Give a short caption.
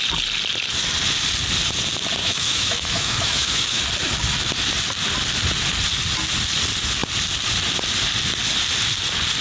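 Cubed steak frying in hot bacon grease in a cast-iron skillet over a campfire.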